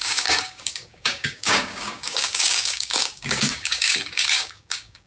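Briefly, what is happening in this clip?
Foil Pokémon trading-card booster pack crinkling in short, irregular rustles as it is handled and slit open with a utility knife.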